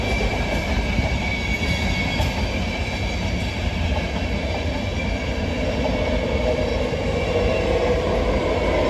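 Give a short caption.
Steel wheels of a passenger train squealing in several high-pitched tones as it moves slowly through station pointwork.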